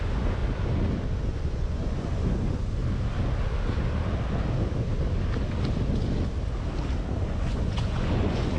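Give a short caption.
Wind blowing across the microphone over the steady wash of waves on the shore.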